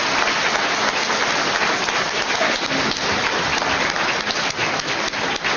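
Audience applause: many people clapping steadily at the end of a keynote talk.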